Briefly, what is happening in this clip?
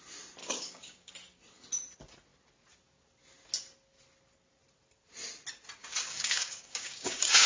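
Footsteps crunching over broken glass and debris.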